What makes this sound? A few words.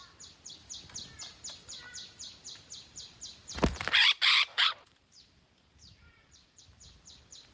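parrot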